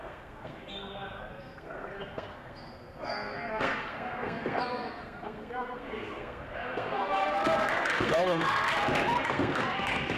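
A basketball bouncing on a hardwood gym floor during a youth game, under the echoing chatter of players and spectators in a large hall. About seven and a half seconds in, the crowd noise swells with shouting as players drive to the basket.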